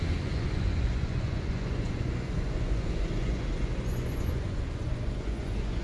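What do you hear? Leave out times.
Steady rumble of a scooter ride in dense heavy traffic.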